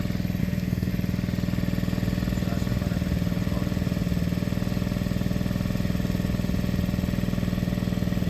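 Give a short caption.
A 152FMH 110 cc four-stroke single-cylinder quad engine with a PZ19 carburettor idles steadily on choke.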